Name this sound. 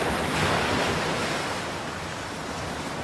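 ocean waves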